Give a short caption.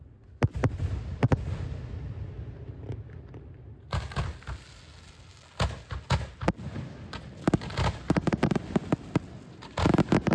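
Fireworks going off.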